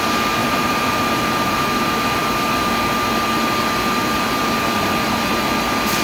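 Seoul Subway Line 3 electric train standing at the platform with its doors open: a steady hum and whoosh of its running equipment, with a thin high whine.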